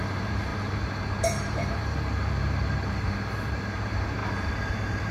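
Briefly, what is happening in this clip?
Small electric motor of a Timken-type bench load tester running with a steady hum, its rotor turning against the test pin with only a drip of extreme-pressure additive and no engine oil.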